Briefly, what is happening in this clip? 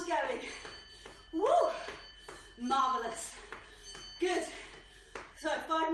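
A woman's voice, out of breath during a burpee set.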